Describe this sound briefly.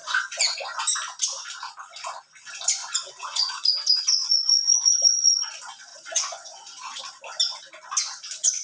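Male van Hasselt's sunbird (kolibri ninja) singing in its cage: a rapid, busy run of high, thin chirps, short trills and brief whistled glides that goes on almost without a break.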